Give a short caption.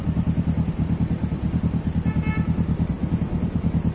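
Motorcycle engine running at low speed in slow traffic, a steady low pulsing throb.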